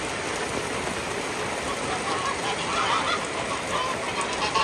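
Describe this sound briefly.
Farmyard fowl, goose-like, honking repeatedly over a steady hiss.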